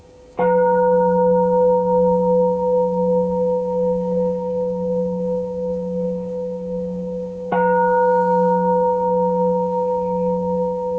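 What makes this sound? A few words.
singing bowl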